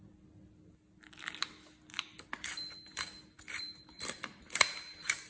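Hand-twisted pepper mill grinding peppercorns, a quick run of crunchy grinding bursts about twice a second, starting about a second in.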